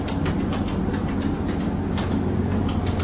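Montgomery elevator car-panel pushbuttons being pressed over and over, a quick run of sharp clicks at about five or six a second that thins out in the last second or so, over a steady low hum.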